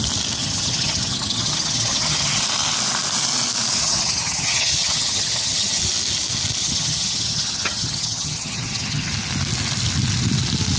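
Burger patties sizzling in a frying pan on a portable gas camp stove, a steady hiss with a single light click about seven and a half seconds in.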